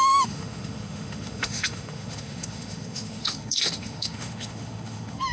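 Baby long-tailed macaque giving two short, high whimpering calls, one at the start and one near the end, each bending upward at its close, with a few short rasping squeals in between.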